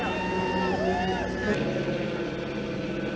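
A helicopter circling overhead at a distance: a steady low engine and rotor drone under crowd voices.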